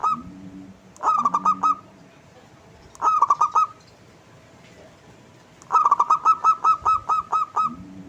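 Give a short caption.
Zebra dove (perkutut) singing.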